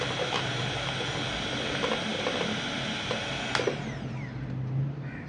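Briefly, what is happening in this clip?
Electric hand mixer running, its two wire beaters whipping a thick white mixture in a plastic bowl: a steady motor hum under whirring and churning.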